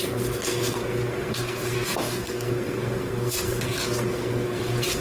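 Cardstock pocket cards being handled and shuffled: scattered light clicks, taps and rustles, with a few sharper ones near the end, over a steady low hum.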